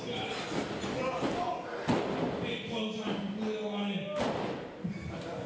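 Two heavy slams of a wrestler's body hitting the wrestling ring mat, about one and a half seconds in and again about two seconds later, over people's voices in a large echoing room.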